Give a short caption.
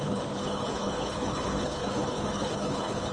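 Electrolux EWF984 front-loading washing machine running its wash, the drum turning wet laundry with a steady motor hum.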